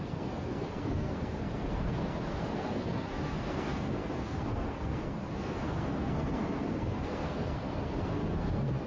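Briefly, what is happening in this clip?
Water rushing and churning around a round Intamin river-rapids raft, with wind noise on the microphone and a few brief louder surges.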